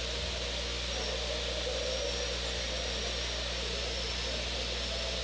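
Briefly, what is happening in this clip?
Steady room tone: a constant low hum under an even hiss, with no ball strikes or other sudden sounds.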